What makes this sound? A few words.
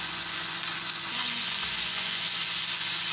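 frying steak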